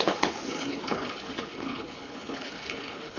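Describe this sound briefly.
Soft thumps and scuffs of a cat pouncing and running on carpet.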